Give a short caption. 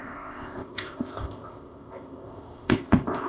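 Handling noise: a few knocks and clunks as a mug and a cardboard eggnog carton are picked up and set down on a table.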